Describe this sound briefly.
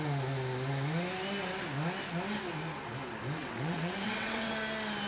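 Two-stroke chainsaw run hard at the trunk, its engine pitch repeatedly dropping and climbing back as the throttle is worked and the chain loads up in the wood.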